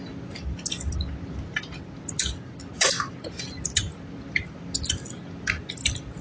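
Dry layers of multani mitti (fuller's earth) crunching: sparse, irregular crisp crackles, with a couple of louder ones about two and a half seconds in.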